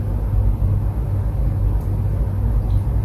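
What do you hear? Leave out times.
A steady low rumble of background noise, with a few faint ticks.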